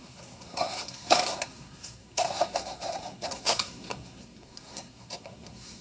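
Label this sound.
plastic cup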